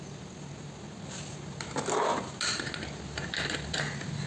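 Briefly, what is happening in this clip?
Metal tools and chainsaw parts clinking and knocking as they are handled and set down, in a string of sharp separate clinks.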